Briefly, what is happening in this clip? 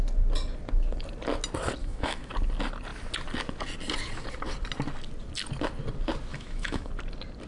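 A person chewing and biting crunchy vegetables: many sharp, irregular crunches.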